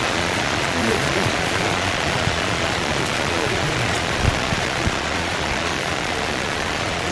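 Heavy tropical downpour: a steady hiss of rain pouring onto a sheet-metal roof and flooded ground, with one brief low thump about halfway through.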